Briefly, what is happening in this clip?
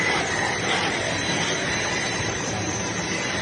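Cordless stick vacuum cleaner running steadily with its nozzle on a pug's fur: an even hiss with a high, steady whine.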